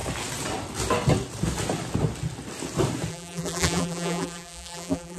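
Metallic foil gift wrap being torn and crumpled open by hand: irregular crinkling and ripping, with sharper crackles about a second in and again near four seconds.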